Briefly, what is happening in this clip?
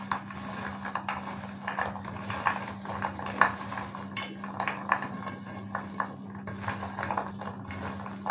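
Hands tossing small baked cookies in a glazed clay dish to coat them in apricot jam and glaze. The cookies knock against each other and against the dish in irregular light clicks, over a steady low hum.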